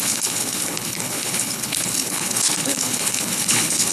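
Brush-pile bonfire crackling, with frequent sharp pops and snaps over a faint hiss.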